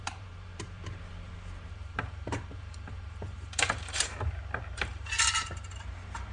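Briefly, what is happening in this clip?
Taking apart an FVDI diagnostic tool by hand: a small screwdriver and the tool's plastic end cap and aluminium housing making scattered sharp clicks, knocks and scrapes as the screws come out and the circuit board slides free. A steady low hum runs underneath.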